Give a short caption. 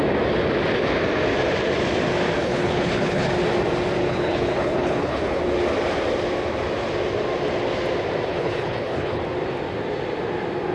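Boeing 767-300 twin turbofan engines running with a steady whine.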